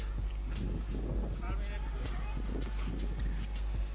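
Live sound from a boxing bout: boxers' footsteps and shuffling on the ring floor with scattered knocks and glove thuds, faint voices, and a steady low hum.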